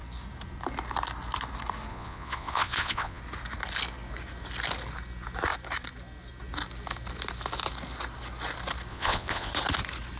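Pleated paper element of a cut-open cartridge oil filter crackling and crunching as hands pry its pleats apart and fan them open, in irregular sharp clicks.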